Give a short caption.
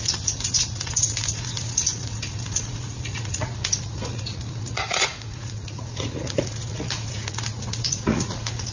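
Spoonfuls of ghee going into a hot wok.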